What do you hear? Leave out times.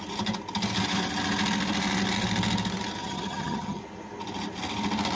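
A wood lathe runs with a steady motor hum while a bowl gouge cuts the inside of a spinning wooden bowl, giving a rough scraping hiss.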